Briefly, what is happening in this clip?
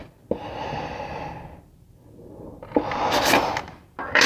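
Tins of finishing paste being handled and set down on a metal lathe bed.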